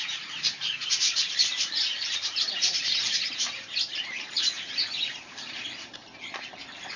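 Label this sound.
songbird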